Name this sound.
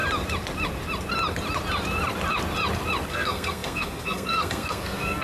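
gull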